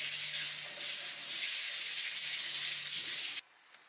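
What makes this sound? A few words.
water tap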